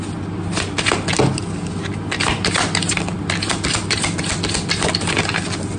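A tarot deck being shuffled by hand: a run of quick, irregular card clicks and flutters that starts about a second in and comes thicker in the second half.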